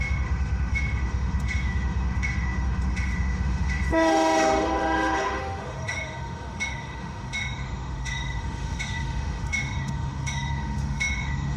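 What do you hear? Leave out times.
Diesel-electric freight locomotives led by a GE C44-EMi, with a GE C36ME and GE AC44i behind, running steadily toward the listener with a deep engine rumble.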